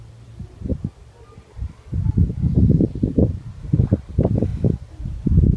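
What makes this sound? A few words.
handling noise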